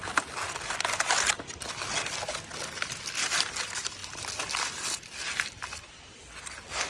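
Aluminium foil crinkling and crumpling in irregular crackly bursts as it is handled, around the foil-wrapped chicken.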